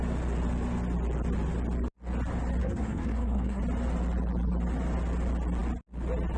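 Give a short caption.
Boat engine drone heard from inside the cabin of a wooden motorboat under way, loud and steady.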